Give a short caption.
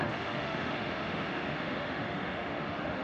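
Jet airliner engines at high takeoff power, a steady dense noise.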